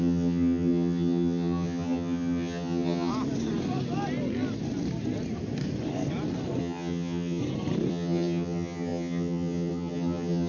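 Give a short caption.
Enduro dirt bike engines revving up and down over and over as riders work through a muddy section, the pitch repeatedly rising and falling.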